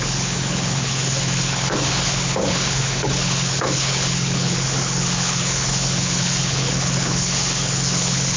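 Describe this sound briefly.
Carpet-cleaning extraction wand spraying hot water into the carpet and sucking it back up: a steady hiss and rush of air over a steady low machine hum.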